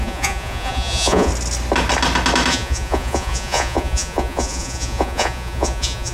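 A teaspoon scraping and tapping against a container while curry paste is scooped out: a dull knock, a quick flurry of clicks about one and a half seconds in, then light taps every fraction of a second. A faint low hum runs underneath.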